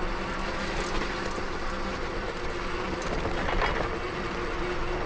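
Wired Freedom fat-tyre e-bike riding slowly over sandy, rocky ground: a steady motor whine under tyre and rattling vibration noise, with a sharper rattle about three and a half seconds in. The rider takes the rattle for the thin metal fenders vibrating at their rack mount, not the motor.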